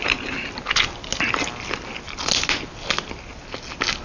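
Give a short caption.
Close-miked eating of saucy fried chicken wings: irregular crisp crunches of the skin and wet chewing and lip sounds, with a few much louder crunches scattered through.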